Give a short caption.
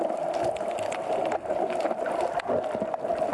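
Muffled underwater sound picked up by a camera in a waterproof housing while snorkelling: a steady hum of water noise with irregular low gurgles and sloshing from the swimmer's strokes and bubbles.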